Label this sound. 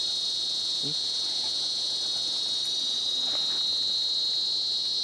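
insects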